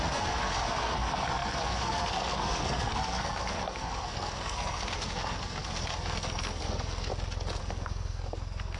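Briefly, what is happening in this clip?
Vehicle driving slowly over packed snow and slush, its engine giving a low rumble while the tyres crunch and crackle over the snow.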